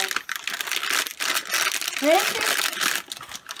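A plastic foil blind-bag packet of a Hairdorables Pets toy crinkling and crackling in a child's hands as it is handled and worked open.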